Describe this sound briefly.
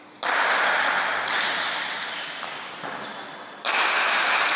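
Paleta cuir pelota rally: the leather ball is struck by wooden paletas and slams off the court walls.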